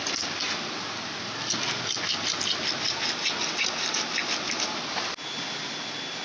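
Hands squeezing and crushing fresh green leaves in water in a coconut-shell bowl: a run of short wet crackles and squelches, about three or four a second, over the steady rush of a stream. The crackles stop about four and a half seconds in, leaving only the stream.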